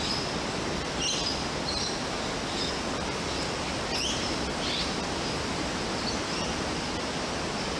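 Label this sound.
bird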